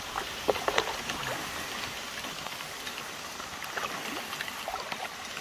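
Canoe paddling on a river: small splashes and drips of water from the paddle strokes over a faint steady wash of water.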